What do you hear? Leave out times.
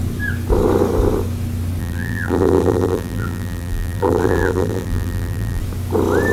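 One-week-old kittens cheeping.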